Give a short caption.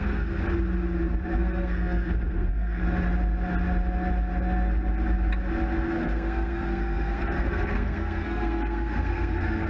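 Spridget (Austin-Healey Sprite/MG Midget) race car's four-cylinder engine running hard, heard from on board over steady wind rush in the open cockpit.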